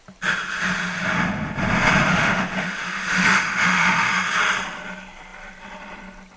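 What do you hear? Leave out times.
Underwater sound through an action camera's waterproof housing: faint water noise with scattered small clicks.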